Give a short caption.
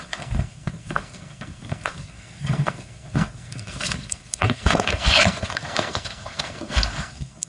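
Scattered knocks, taps and scuffing in a small room.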